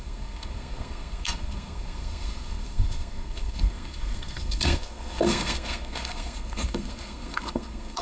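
Scattered sharp clicks and taps of switches being pressed as the LPG gas control panel is turned on to open the gas solenoid valve. The loudest click comes a little past halfway, and a quick cluster of clicks follows near the end.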